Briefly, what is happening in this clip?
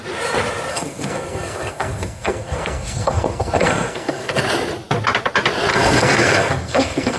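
Scattered clicks, rattles and light knocks of hands working a metal foot-peg tie-down and a motorcycle on a wooden trailer deck, with no steady rhythm.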